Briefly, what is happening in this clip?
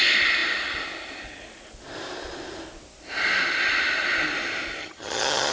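A woman breathing deeply and audibly to recover after a hard high-intensity interval.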